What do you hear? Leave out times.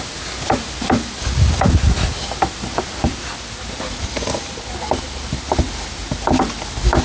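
Knife chopping lamb fat-tail (kurdyuk) into small cubes on a cutting board.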